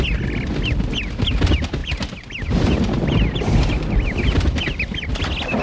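Baby birds cheeping: a rapid, overlapping stream of short high chirps, each sliding down in pitch, from several chicks at once. Under them runs a steady rushing background noise.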